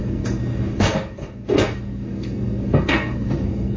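Household knocks and bumps in a kitchen: a sharp, loud knock about a second in, a softer bump just under a second later, and another knock near the end, over a steady low hum.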